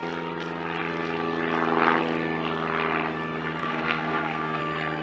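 A formation of CAC Winjeel trainers flying over, their propellers and radial piston engines giving a rough drone that swells to its loudest about two seconds in.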